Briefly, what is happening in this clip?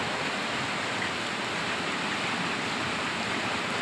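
Muddy floodwater rushing over rubble.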